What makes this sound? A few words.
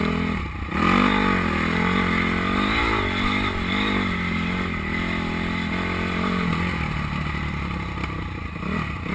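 dirt bike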